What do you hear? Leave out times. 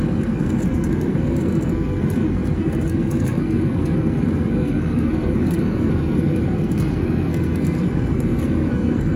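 Steady cabin noise of a Boeing 737-900ER in flight, heard from a window seat over the wing: the deep rumble of its CFM56 turbofan engines and rushing airflow, with a faint steady high tone above it.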